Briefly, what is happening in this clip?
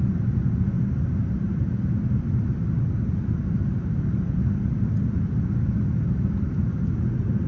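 Steady low rumble of jet engines and rushing air heard inside an airliner cabin during the climb after takeoff.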